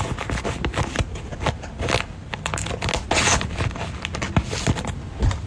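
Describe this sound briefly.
Plastic wrapper of a trading-card cello pack being torn open and crinkled.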